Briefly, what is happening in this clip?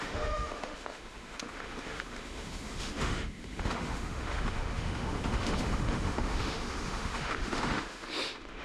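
Mountain bike ridden fast down a wet, rough trail: tyres churning through mud and over roots, with the bike rattling on the bumps. Short squeals, likely from the disc brakes, come a few times.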